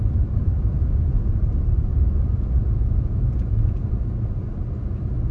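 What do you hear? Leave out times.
Steady low rumble of a car driving on a snowy road: road, tyre and engine noise at an even pace.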